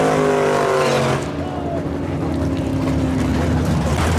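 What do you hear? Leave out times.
Drag race car engines running at the starting line with a steady, loud rumble.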